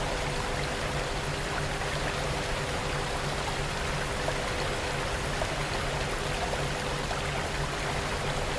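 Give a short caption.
Steady rain ambience: an even hiss of falling water that does not change in level. A faint steady hum lies beneath it, with one higher tone pulsing gently.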